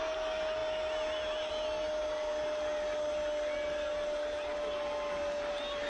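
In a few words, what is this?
commentator voice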